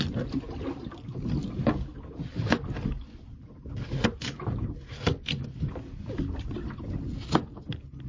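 Fishing boat at sea: a steady low rumble with irregular sharp knocks and clatter scattered throughout.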